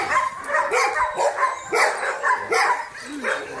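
Several kennelled shelter dogs barking at once, short calls overlapping one another without a break.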